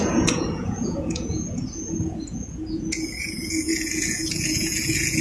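A couple of light plastic clicks as a battery is pressed into a small toy train's battery compartment, with faint birds chirping in the background. A steady high hiss comes in suddenly about two and a half seconds in.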